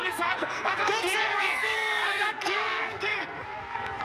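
Male commentator's excited, raised voice calling the play over crowd noise from the stadium.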